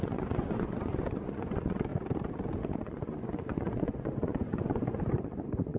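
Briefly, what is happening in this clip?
Arno Silence Force VF6M table fan running after being switched on, its blades pushing a steady rush of air against the microphone.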